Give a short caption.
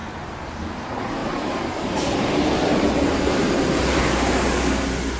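A road vehicle passing by.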